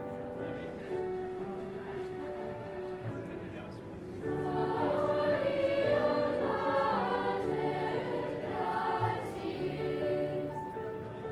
Soundscapes > Other
children's choir 3
A children's choir from a Catholic school in Lyon singing in front of their parents. Recorded with a ZOOM H4N pro